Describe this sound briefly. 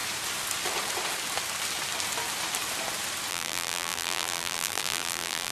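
Steady rain falling on a garden fish pond, a dense patter of drops splashing into the water surface.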